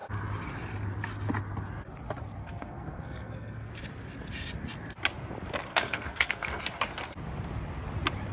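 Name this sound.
skateboard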